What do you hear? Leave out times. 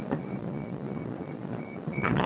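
Wind buffeting the microphone in repeated gusts.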